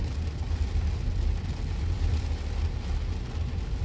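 Steady low road rumble inside a car's cabin while driving on a wet highway, with an even hiss of rain and spray over it.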